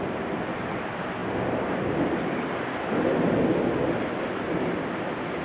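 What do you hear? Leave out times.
Steady heavy rain with several swelling rumbles of thunder from lightning strikes.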